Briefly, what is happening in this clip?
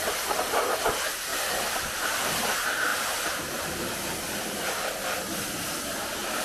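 Pressure-washer water jet hissing steadily as it sprays onto a car's body panels.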